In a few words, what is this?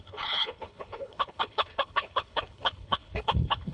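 chicken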